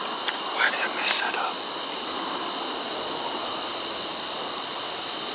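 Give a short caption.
Steady chorus of crickets and other insects trilling.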